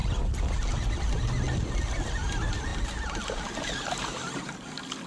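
Wind rumbling on the camera microphone, with water and kayak noise; the rumble eases off about four seconds in. Near the same point a small bass splashes at a topwater frog lure on the surface.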